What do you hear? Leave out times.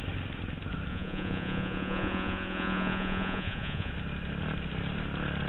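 Dirt bike engine heard from the rider's own bike while riding a trail, its pitch climbing and dropping several times with the throttle.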